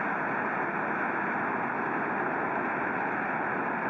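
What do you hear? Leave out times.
Jet noise from the four Rolls-Royce Trent 500 turbofans of an Airbus A340-600 landing.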